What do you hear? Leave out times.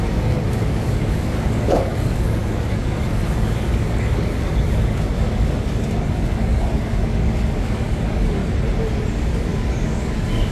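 City street traffic on a wet street: a steady low rumble of cars.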